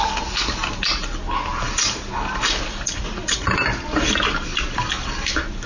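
Close-up eating sounds of a man chewing numbing-spicy chicken wings: chewing and lip smacking heard as an irregular string of sharp short clicks.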